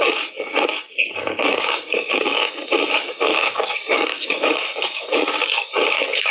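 Ice coated in matcha powder crunched between the teeth: a rapid, irregular run of sharp crunches, several a second.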